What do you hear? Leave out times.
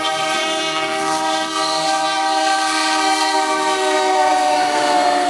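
A CSX freight train's lead locomotive, an SD70MAC, sounds its multi-note air horn in one long blast.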